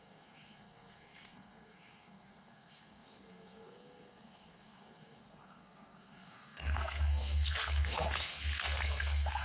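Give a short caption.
Insects buzzing in a steady, high-pitched chorus.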